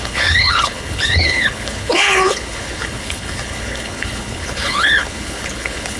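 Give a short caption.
Newborn kittens mewing: about six short, high-pitched squeaks in small clusters.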